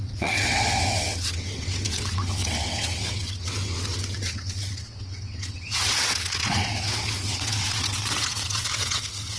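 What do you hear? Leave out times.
Irregular rustling and scraping noises with a couple of sharper scrapes, over a steady low hum.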